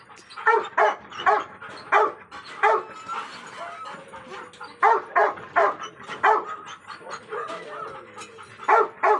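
A dog barking repeatedly: short sharp barks in quick runs of several, with a pause of about two seconds between runs.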